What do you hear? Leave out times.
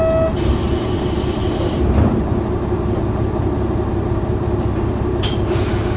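JR Shikoku 1000 series diesel railcar standing at the platform with its engine idling, a steady low hum.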